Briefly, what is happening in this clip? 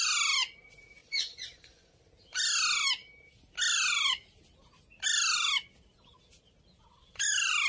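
Rose-ringed (Indian ringneck) parakeets squawking. Quick runs of shrill calls come first.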